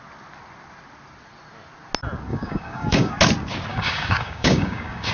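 A ragged volley of black-powder cannons firing: about five loud booming reports spread over three and a half seconds, starting about two seconds in, with smaller cracks and echoes between them.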